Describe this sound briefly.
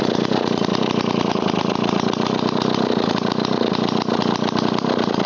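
Jobu D94 Tiger chainsaw's 93 cc single-cylinder two-stroke engine idling steadily with a rapid, even firing beat.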